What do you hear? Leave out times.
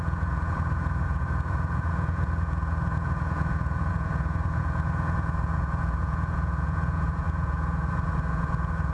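Light single-engine propeller airplane in cruise flight, its engine and propeller droning steadily and evenly, heard from inside the cockpit.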